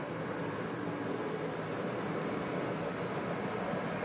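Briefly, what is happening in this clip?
Calgary C-Train light-rail train standing at the platform with a steady electrical hum.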